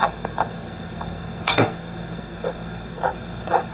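A few faint, scattered clicks from a computer mouse being used, with one sharper click a little under two seconds in.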